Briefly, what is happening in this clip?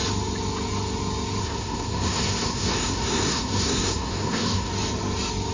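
Airbrush spraying a coat of black paint: a steady high air hiss that swells and dips between strokes, over a steady low hum.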